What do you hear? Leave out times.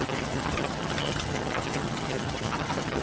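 Heavy rain falling: a steady hiss with many sharp drop hits close to the microphone.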